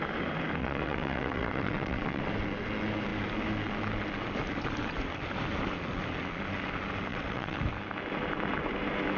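Studded 4.0-inch 45North fat tires rolling on wet asphalt during an e-bike ride: a steady hum and hiss of tire noise that keeps on without a break.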